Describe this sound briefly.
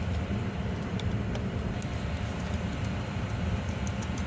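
A steady low mechanical hum, with scattered light clicks of pliers working a small pin in a metal pedal linkage.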